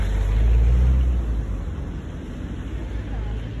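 A car passing on wet asphalt, its rumble and tyre noise loudest in the first second or so and fading away about two seconds in.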